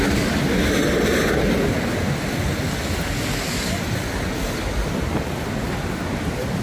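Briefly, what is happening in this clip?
City traffic noise at a busy intersection.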